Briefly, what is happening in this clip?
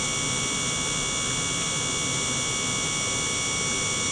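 Small motor-driven gear pump running steadily as it circulates water: an even hum with several steady high whining tones over a faint hiss.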